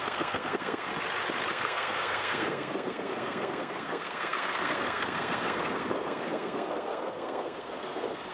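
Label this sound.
diesel engine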